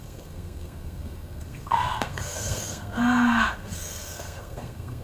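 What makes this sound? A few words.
breathing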